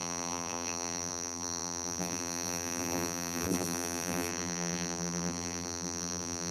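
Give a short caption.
Insects chirping steadily in a high, even trill, with a few light clicks and knocks of the equipment being handled.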